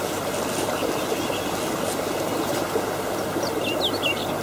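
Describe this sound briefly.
Small birds chirping now and then, a few short calls at a time, over a steady even hiss of outdoor background noise.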